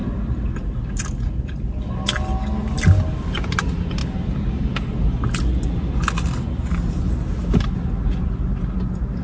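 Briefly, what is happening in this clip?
Close-up chewing of crunchy fried fish, with short mouth clicks and smacks scattered throughout over a steady low hum.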